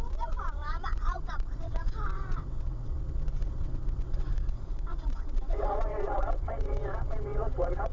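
Steady low rumble of a car's engine and tyres heard from inside the cabin while driving at road speed, with a steady engine hum.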